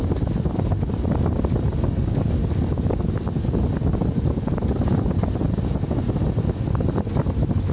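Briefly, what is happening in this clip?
Excavator running steadily under load, heard from inside the cab: a constant low engine and hydraulic drone with a dense rattle, as it works a padded compaction wheel along a trench.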